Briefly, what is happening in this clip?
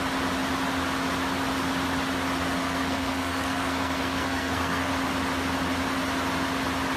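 Thermoforming machine standing by and running, a steady hum: one constant low tone under an even hiss, unchanging throughout.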